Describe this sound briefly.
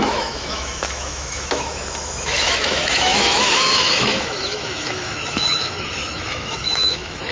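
Small electric motors and geartrains of scale RC crawler trucks whining as they climb, with scattered clicks and knocks from the trucks on the ground.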